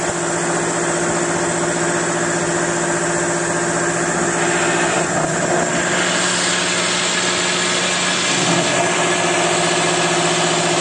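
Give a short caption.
Vertical milling machine cutting the bore of a large metal die ring.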